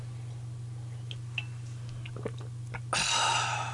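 A person drinking from a metal tumbler, with faint small clicks of sipping and swallowing, then a loud breathy exhale about three seconds in that fades out over most of a second. A steady low hum runs underneath.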